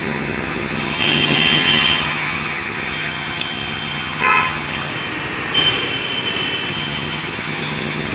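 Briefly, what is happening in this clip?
Vehicle horns honking several times in street traffic over the steady running of engines and road noise.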